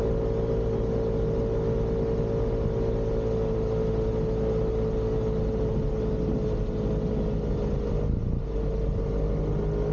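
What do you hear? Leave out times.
Yamaha Aerox 155 scooter's single-cylinder engine running steadily at cruising speed.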